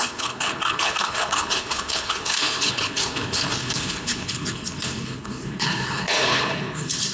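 Scissors snipping through a sheet of paper in a quick run of short cuts, several a second. Near the end comes a longer rustle of paper being handled.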